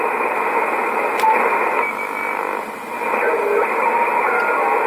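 Yaesu FT-950 HF transceiver's receiver audio in sideband mode: steady band hiss cut off above the voice range, with a few faint brief whistles from off-tune signals. A single sharp click about one and a half seconds in.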